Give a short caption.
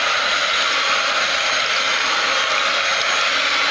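Electric hand mixer running steadily with a motor whine, its beaters whipping whipping cream into cooled custard in an aluminium pot.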